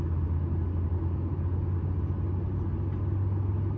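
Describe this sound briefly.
Boeing 737-800's CFM56-7B jet engine spooling up during engine start, heard inside the cabin: a steady rumble with a low hum that climbs in pitch in steps.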